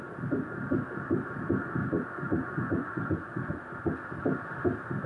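Pulsed-wave Doppler ultrasound audio of a fetal heartbeat at about 13 weeks' gestation: rapid, even whooshing pulses, about three a second, over a steady hiss.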